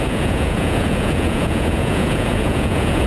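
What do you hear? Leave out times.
BMW F650GS motorcycle cruising at steady road speed: a constant rush of wind over the camera's microphone and road noise, with the engine running evenly underneath.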